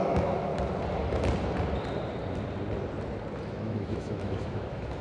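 Handballs bouncing on a sports-hall floor: a few scattered bounces over the hall's steady background noise.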